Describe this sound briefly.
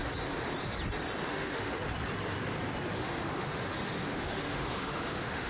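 Small birds chirping in short repeated calls over a steady outdoor background hiss and rumble, with a couple of soft low thumps.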